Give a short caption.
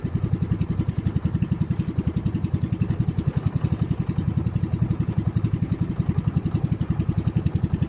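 Outrigger fishing boat's (bangka's) engine running steadily with a fast, even pulse.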